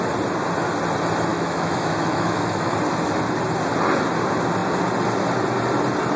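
Several monster truck engines running in a stadium arena: a steady low drone under a wash of stadium noise, with a brief louder swell about four seconds in.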